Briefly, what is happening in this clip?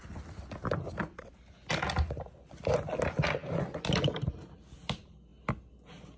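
Handling noise from the recording phone being moved about: rubbing and scraping.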